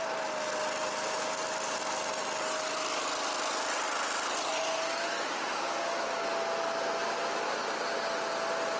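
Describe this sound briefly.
Thermal Arc Raider 10000 Pro engine-driven welder-generator running steadily, its tone dipping and breaking now and then.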